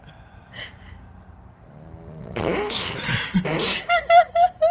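A sleeping puppy's noises: a loud, rough, breathy burst about halfway through, then a run of five quick high squeaks near the end.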